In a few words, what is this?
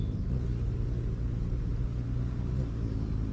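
hummingbird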